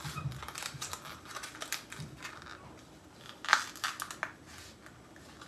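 Cardboard glue trap being folded and bent by hand: paperboard crinkling and crackling in quick short crackles, the loudest about three and a half seconds in, then dying away.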